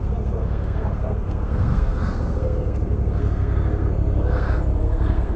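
CFMoto 1000 ATV's V-twin engine running steadily at low revs as the quad crawls up a steep dirt slope.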